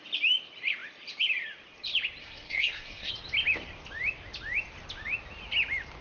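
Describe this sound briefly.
Songbirds singing in an early-morning chorus: many overlapping short chirps and trills with hardly a pause.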